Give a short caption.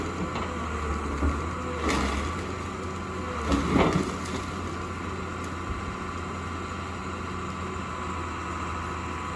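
Hyundai Robex 200 LC crawler excavator's Cummins 6BT5.9 six-cylinder diesel running steadily with a high whine as the boom works against a tree.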